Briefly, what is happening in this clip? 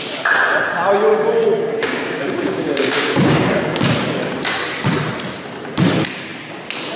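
Players' voices and chatter on a gym basketball court, with rubber sneaker soles squeaking on the hardwood floor and many sharp slaps and thuds.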